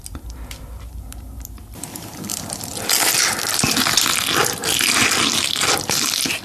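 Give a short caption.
Close-miked wet chewing, slurping and lip-smacking of glass noodles in thick spicy tteokbokki sauce wrapped around fried chicken.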